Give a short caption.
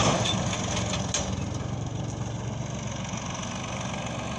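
Farm tractor's diesel engine running steadily as it pulls a seed drill across the field.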